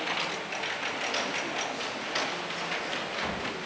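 Audience applauding: a dense clatter of many hands clapping that starts suddenly and keeps up steadily.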